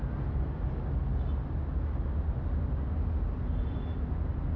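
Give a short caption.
Steady low outdoor rumble with no pauses.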